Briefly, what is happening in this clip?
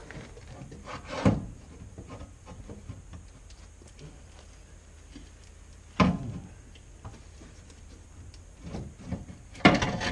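Loose alternator being worked up and out of a Ford Transit 2.2 TDCi engine bay.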